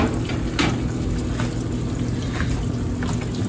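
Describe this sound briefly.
Breaded cube steaks deep-frying in a pot of hot oil, a steady bubbling sizzle.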